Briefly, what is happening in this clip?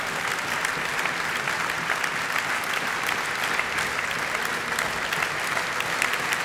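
Concert audience applauding: dense, continuous clapping at an even level.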